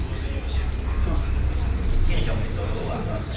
Beitou, Taipei - In the restaurant
In the restaurant, Several workers are to discuss the news on television, Sony PCM D50 + Soundman OKM II
北投區, 台北市 (Taipei City), 中華民國